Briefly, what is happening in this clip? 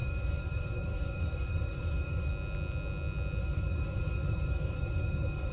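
A steady, loud drone: a dense low rumble with a cluster of steady high-pitched sine-like tones held over it, unchanging throughout.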